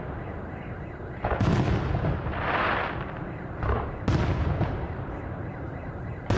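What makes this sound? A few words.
fireworks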